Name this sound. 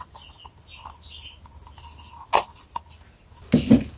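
rotary tool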